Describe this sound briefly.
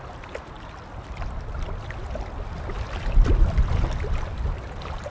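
Small Lake Erie waves lapping on the shore, a soft steady wash of water.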